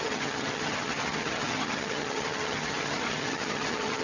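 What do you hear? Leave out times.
Christ Genius Vitesse rollover car wash running its drying stage: the blowers give a steady rush of air with a constant hum from the gantry's fan motors.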